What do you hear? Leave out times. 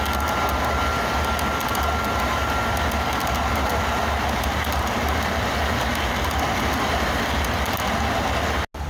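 Garden-scale model double-stack freight cars rolling across a track bridge: a steady rumble of wheels on rail, with many small irregular clicks.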